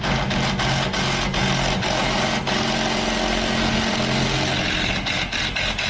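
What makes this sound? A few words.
impact wrench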